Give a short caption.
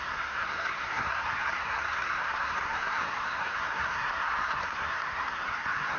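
Steady road and wind noise inside a moving car at highway speed, an even rushing hiss over a low rumble.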